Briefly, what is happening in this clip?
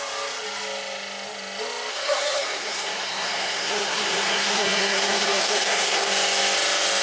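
Ford Super Duty pickup engine running with a steady hum.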